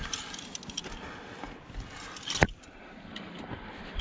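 Climbing hardware clinking on a harness and gloved hands and shoes scuffing on granite during a roped climb, with a run of small clicks and scrapes, one sharp click about two and a half seconds in, and a low thump near the end.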